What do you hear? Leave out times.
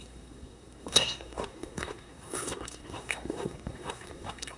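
Close-miked eating sounds.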